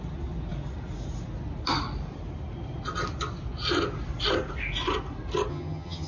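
Tailor's shears cutting through fabric: a sharp click about two seconds in, then a run of about six crisp snips over the last few seconds.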